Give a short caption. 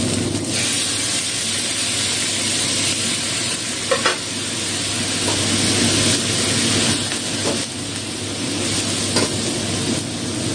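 Whole fish and ginger slices frying in hot oil in a wok, sizzling steadily.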